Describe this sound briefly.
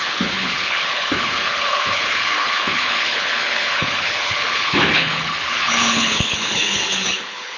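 Electric angle grinder running under load on metal, a steady high whine with a few brief dips where the disc comes off the work.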